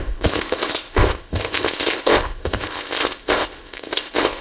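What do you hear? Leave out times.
Inflated, whipped mochi-texture slime squeezed and pressed between the hands, its trapped air bubbles popping in a steady stream of small crackles and sizzles.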